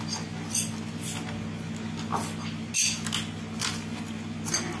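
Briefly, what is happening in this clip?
Irregular clicks and taps of a Compaq Presario C700 laptop's plastic parts and connectors being handled and fitted back together.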